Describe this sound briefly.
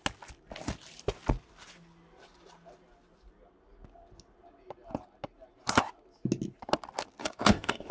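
A cardboard hobby box of trading cards being opened and its foil card packs handled and torn: irregular crinkling, tearing and sharp clicks.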